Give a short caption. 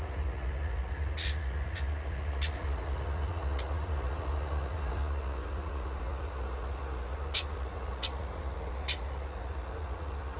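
Slow-moving BNSF double-stack intermodal freight train passing, its mid-train diesel locomotive running with a deep, steady rumble.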